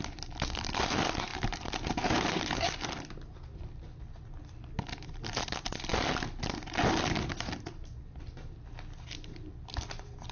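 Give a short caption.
Cellophane wrappers on Panini Mosaic football card packs being torn open and crinkled by gloved hands.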